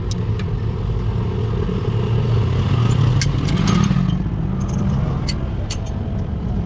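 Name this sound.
wrench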